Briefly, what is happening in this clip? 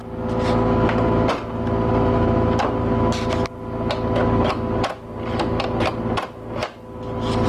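Baby Lock computerized sewing machine.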